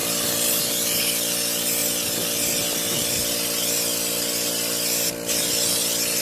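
Air-powered spray gun shooting Raptor bed-liner coating, a loud steady hiss of air that breaks off briefly about five seconds in. A steady machine hum runs underneath.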